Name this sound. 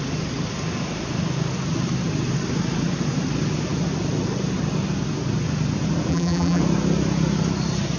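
ambient noise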